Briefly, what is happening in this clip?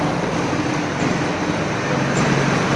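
Steady road-traffic noise with a vehicle engine running.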